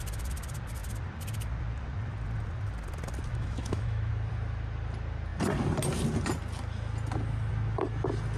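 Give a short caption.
A man's footsteps on gravel track ballast as he walks up to the work train.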